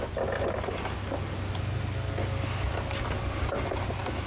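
Scattered light clicks, small knocks and rustling as a person shifts on a mechanic's creeper under a pickup truck, over a steady low hum.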